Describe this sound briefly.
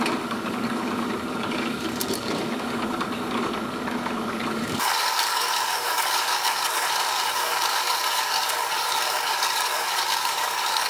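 Benchtop drill press running steadily as a thin bit drills holes through thick leather.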